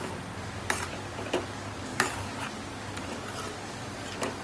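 A metal ladle stirring thick spinach gravy in a kadai, knocking against the pan's rim and sides in about five irregular clicks over a steady low hum.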